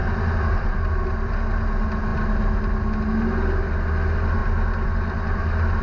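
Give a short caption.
A vehicle engine running steadily, with a constant low rumble.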